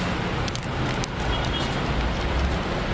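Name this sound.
road traffic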